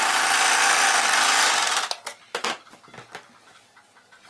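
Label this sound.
sewing machine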